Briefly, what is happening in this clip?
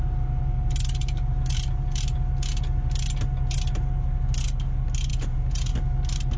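Ratchet chain binder being cranked to tighten a tow chain.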